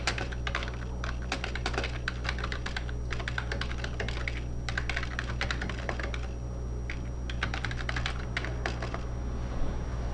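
Typing on a computer keyboard: irregular runs of keystrokes with a few short pauses, over a low steady hum.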